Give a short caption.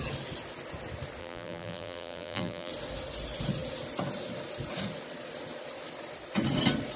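Salmon steaks sizzling on a charcoal grill's grate, with crackling and a spatula scraping and tapping on the grate.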